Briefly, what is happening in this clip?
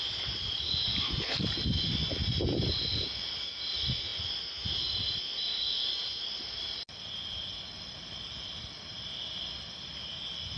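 Night insects chirping steadily in a high, pulsing chorus.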